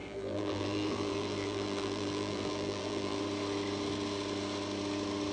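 Bosch stand mixer switched on with a click, its motor then running at a steady speed from about half a second in as it beats cake batter.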